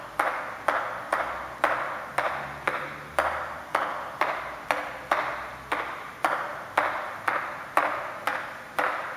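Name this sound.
ping pong ball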